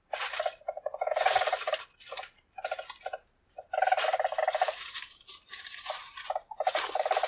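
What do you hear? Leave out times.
Weasel purring: bouts of rapid, pulsed trilling broken by short pauses.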